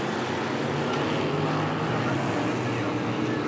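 Vintage modified dirt-track race cars running at speed in a pack, several engines sounding at once with their pitches overlapping and holding fairly steady.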